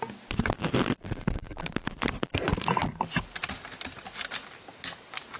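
Plastic clicks and rattles from the shell of a Nerf Alpha Trooper blaster being worked by hand to split its two halves apart. A dense flurry of clicks in the first half is followed by scattered single clicks.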